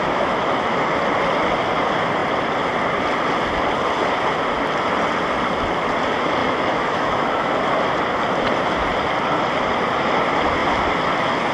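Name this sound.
jet engine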